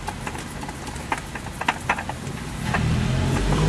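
A run of light, irregular clicks and knocks from hand work at the oil filter under a Hyundai Porter 2 truck. A low steady hum comes in about three seconds in.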